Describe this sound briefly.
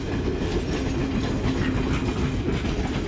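Diesel-hauled passenger train passing close by.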